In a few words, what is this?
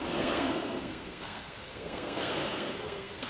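breathing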